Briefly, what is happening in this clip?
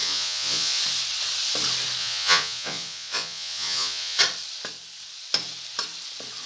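Sliced onions frying in oil with spices in a metal kadhai: a steady sizzle, broken by irregular sharp clicks and scrapes as a steel ladle stirs them against the pan.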